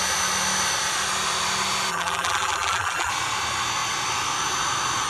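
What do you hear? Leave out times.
Electric drill running steadily at high speed, driving a homemade PVC-pipe water pump.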